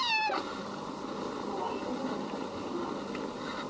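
A kitten gives one short, loud, high-pitched meow lasting about half a second, its pitch dipping at the end.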